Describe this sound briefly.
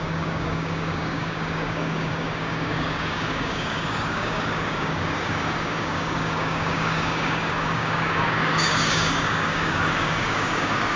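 Distant city ambience from high up: steady traffic noise with a tram pulling away from the stop.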